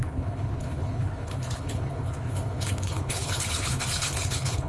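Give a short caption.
A gas stove burner gives a steady low rumble under a simmering pot.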